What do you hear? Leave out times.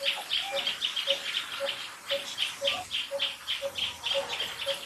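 Outdoor chorus of birds and insects: a fast, steady high trill of pulses and a low note repeated at an even pace throughout, with a few short calls now and then.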